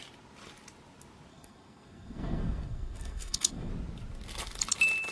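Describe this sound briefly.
Packaging being opened by hand: a shipping envelope and the clear plastic bag around a steel card tool.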